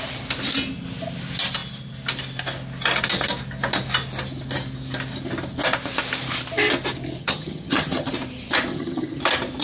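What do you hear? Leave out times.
Sheet-metal front panel of a Weil-McLain gas boiler being handled and fitted back on with its screws.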